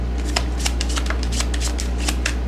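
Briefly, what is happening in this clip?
Tarot cards being shuffled and handled.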